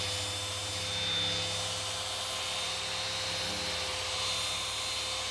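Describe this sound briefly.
Electric dual-action car polishers running steadily while compounding paint, a constant whine over a low hum.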